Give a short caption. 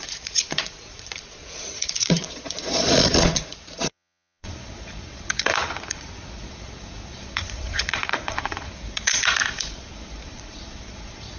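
Utility-knife blade shaving and cutting into a bar of soap: many close, crackly scraping and crumbling strokes as flakes break off.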